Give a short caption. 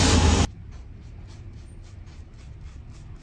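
Shoe finishing machine running with a steady low motor hum while the edge of a new leather sole is pressed against its spinning sanding and trimming wheels, grinding and scraping.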